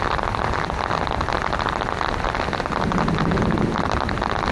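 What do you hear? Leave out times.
Rain pattering steadily on an umbrella overhead, a dense, even drumming of drops.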